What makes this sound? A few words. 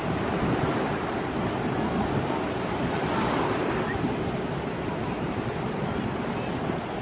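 ocean waves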